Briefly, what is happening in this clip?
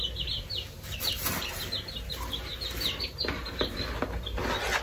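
Young chicks peeping faintly: a quick series of short, high, falling peeps, with light rustling from the chicks being handled.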